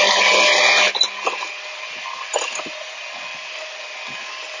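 Electric hand mixer running with its beaters in a glass bowl of mashed red potatoes. About a second in, the motor noise drops off sharply, leaving a faint hum and a few light clicks.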